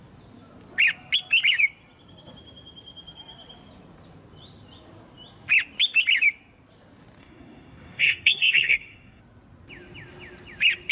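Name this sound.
bulbul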